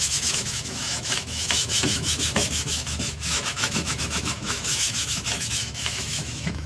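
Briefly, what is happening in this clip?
Sanding a microwave's outer casing.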